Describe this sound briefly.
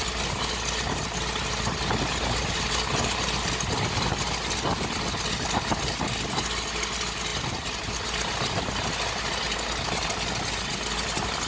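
Wright Whirlwind R-760-8 seven-cylinder radial engine of a 1929 Taperwing WACO biplane running steadily at idle, having just started. Its rapid, even firing carries on without a break.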